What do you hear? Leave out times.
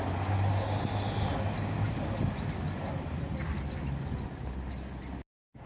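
Open-air station ambience.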